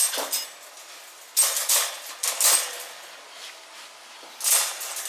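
Black wire panels of a folding metal dog crate clinking and rattling against each other as they are handled, in several short bouts of clatter.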